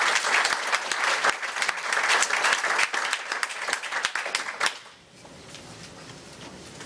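Audience applauding, many hands clapping, dying away about four and a half seconds in and leaving quiet room noise.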